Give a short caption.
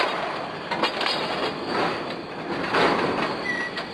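Power-driven jacquard loom weaving a rug: a fast, continuous mechanical clatter of many knocks.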